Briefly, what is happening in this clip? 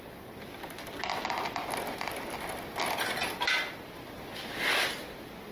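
Close handling noise: a few short bursts of clattering and rustling.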